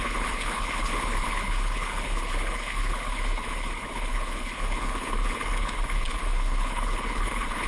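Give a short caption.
Dirt bike engine running steadily while the bike is ridden over a rocky trail, with wind noise on the microphone.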